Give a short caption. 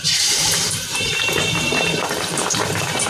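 Besan-batter-coated naan going into hot oil.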